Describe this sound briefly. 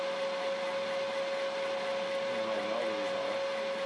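Vertical milling machine running steadily, its motor and gear head giving a constant whine.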